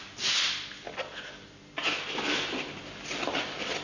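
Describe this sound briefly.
A flexible 3D-printed glove being handled and pulled onto a hand.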